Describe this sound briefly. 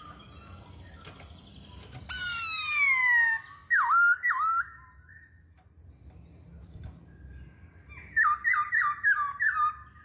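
Black-throated laughingthrush (poksay Hongkong) singing loud bouts of clear whistled phrases: falling slurred whistles and quick runs of repeated notes, with quieter pauses between bouts.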